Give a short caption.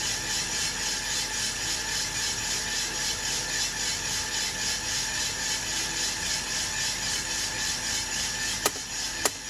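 Aillio Bullet R1 V2 coffee roaster running mid-roast, well before first crack: the rotating drum and tumbling beans make a steady, fast rattle.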